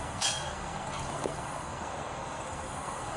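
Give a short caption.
Steady outdoor ambience in summer woods, with a faint insect hum.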